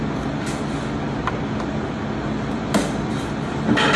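Steady low workshop hum with a few faint, light taps of thin plywood as the rail is pressed against the frame notches, the sharpest about three seconds in.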